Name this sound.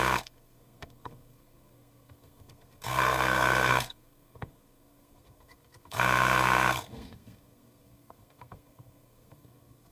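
desoldering pump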